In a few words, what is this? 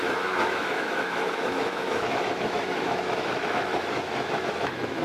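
blender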